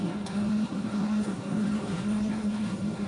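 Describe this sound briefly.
Kyocera TASKalfa photocopier running through a copy cycle.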